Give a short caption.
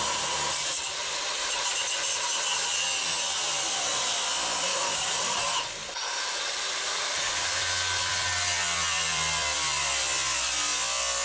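Angle grinder cutting a hole through steel, its motor pitch wavering as it bogs under load and recovers.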